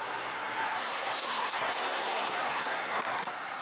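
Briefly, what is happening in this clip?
Blue painter's tape being pulled off its roll in rasping pulls and rubbed down onto the chimney bricks.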